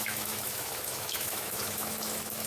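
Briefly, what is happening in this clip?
Poha kachoris deep-frying in hot oil in an aluminium kadai: a steady sizzle with dense crackling and popping as the freshly added patties bubble.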